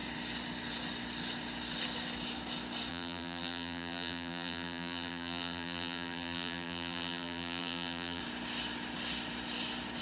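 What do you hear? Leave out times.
Work Sharp belt sander with the Ken Onion blade grinding attachment, running at its lowest speed, with the serrated edge of a bread knife ground against its narrow abrasive belt. A steady motor hum sits under a hissing grind that pulses rapidly as the scalloped edge passes over the belt.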